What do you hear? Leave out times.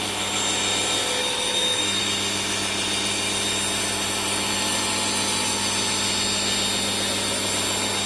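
Table saw motor running steadily while its blade rips a length of timber being fed slowly along the fence.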